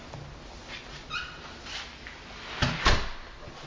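Small dog vocalising: a short high yip about a second in, then two loud, sharp barks in quick succession near the end.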